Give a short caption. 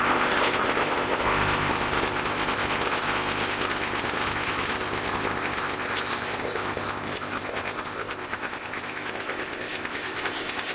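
Pezzolato PTH 1200/1000 G drum wood chipper, driven off a tractor's PTO, chipping branches and brush fed in by a crane grapple.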